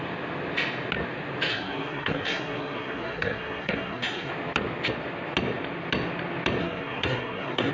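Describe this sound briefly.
Hammer tapping repeatedly on a rubber pad laid over the front plate of an automotive A/C compressor's magnetic clutch. There is one light blow.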